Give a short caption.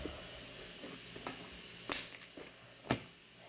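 Scattered light knocks and clicks of things being handled.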